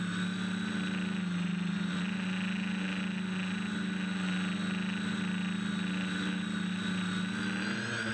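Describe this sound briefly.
Quadcopter's electric motors and propellers, heard from the camera on board.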